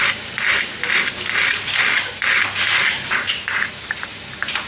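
Diamond file drawn in quick strokes, about two a second, across the steel tip of a watch case opener held on a wooden bench pin, thinning the edge that goes under a watch's case back. The strokes ease into a few lighter scrapes and ticks after about four seconds.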